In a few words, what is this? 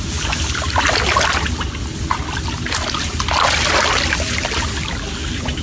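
water splashing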